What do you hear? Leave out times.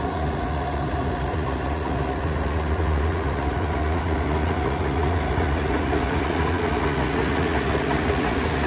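Diesel engine of heavy earthmoving machinery running steadily, with a strong low hum.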